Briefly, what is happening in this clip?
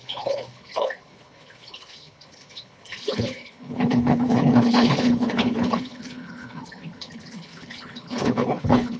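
Tap water pouring into a stainless steel pot of rice while a hand swishes and rubs the grains to wash them.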